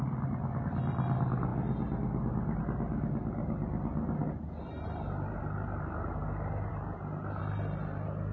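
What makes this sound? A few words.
engine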